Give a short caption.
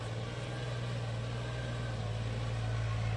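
Mahindra Oja 3140 tractor's diesel engine running steadily under load as it pulls a long-tine cultivator through the soil.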